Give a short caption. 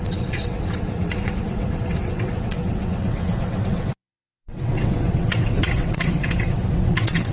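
Small metal clicks and light rattles of a bolt and nut being handled and fitted into the steel handle bracket of an angle-grinder cutting stand, over a steady hum and hiss.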